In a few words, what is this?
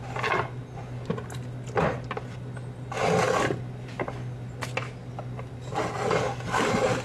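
kitchen utensils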